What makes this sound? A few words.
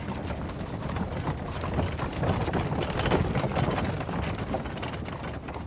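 clatter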